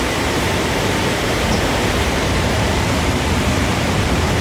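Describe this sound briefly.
Steady rumble and hiss inside a Sydney Trains K set carriage: the running noise of the train underway.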